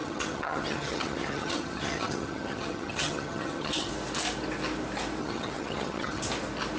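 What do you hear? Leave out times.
Metal chopsticks and spoons clinking and tapping against ceramic bowls and plates while eating, a string of irregular light clicks.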